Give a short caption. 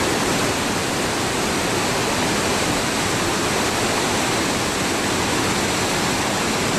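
A torrent of the upper Ganga plunging over boulders and rock ledges in a waterfall.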